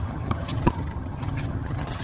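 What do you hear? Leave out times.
Tennis ball pops from racket strings and bounces on a hard court, a handful of sharp, separate hits.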